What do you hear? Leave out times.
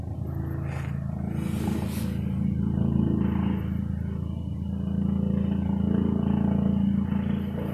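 Helicopter hovering high overhead: a steady low drone that swells slightly in level now and then.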